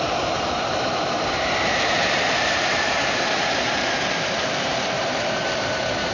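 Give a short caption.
An F-35A Lightning II's Pratt & Whitney F135 turbofan running on the ground and taxiing: a loud, steady jet noise with high whining tones.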